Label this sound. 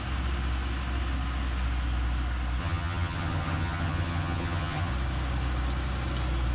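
truck engine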